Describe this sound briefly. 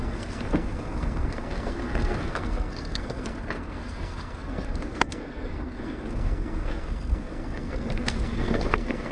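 Mountain bike riding down a dirt trail: steady tyre and wind noise with a low rumble, and the bike rattling and knocking over bumps.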